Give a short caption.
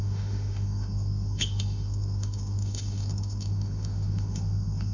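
Baby monkey chewing a cicada.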